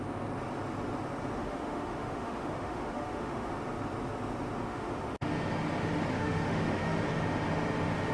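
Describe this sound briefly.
Tractor engine running steadily, heard from inside the cab while driving.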